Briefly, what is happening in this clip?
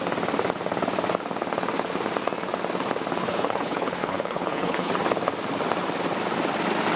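Helicopter engine and rotor running steadily, heard from inside the cabin as it descends and sets down on a field. It is a loud, even drone with a steady low hum.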